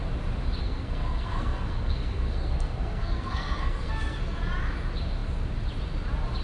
誠安公園, Da'an Dist., Taipei City - in the Park
Hot weather, Bird calls
Taipei City, Taiwan, June 2015